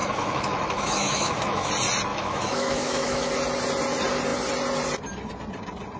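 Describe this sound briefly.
Wood lathe running as it spins a wooden dhol shell that is being shaped, a steady machine noise.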